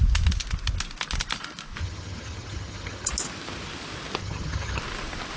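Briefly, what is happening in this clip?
Wood fire in a small grill crackling and popping.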